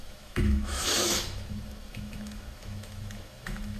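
A short, sharp breath through the nose, lasting about half a second, about a second in, just after a click. Faint computer-keyboard keystrokes come here and there.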